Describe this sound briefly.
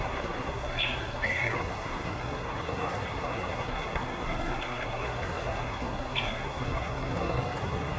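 Steady rushing of running water.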